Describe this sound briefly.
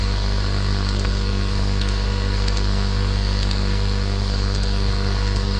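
Steady electrical mains hum with a hiss, broken by faint, scattered clicks of a computer mouse as on-screen keyboard keys are pressed.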